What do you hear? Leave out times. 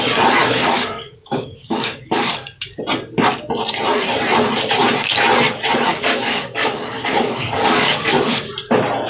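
A wooden spatula stirring thick, milky sabudana kheer in a nonstick pan as it cooks down. There is faint, irregular scraping and stirring, with short gaps between strokes.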